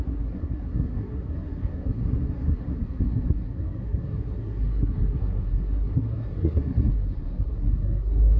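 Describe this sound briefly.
Car engine and road noise heard from inside the cabin.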